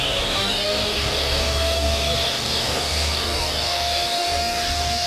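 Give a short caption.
Huspanda HCD2551 miter saw's 1600 W brushed motor switched on and running free, with no cut. A sudden start.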